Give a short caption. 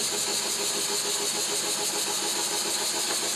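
Model horizontal steam engine running on compressed air: a fast, even chuffing from the cylinder's exhaust over a steady high hiss of air.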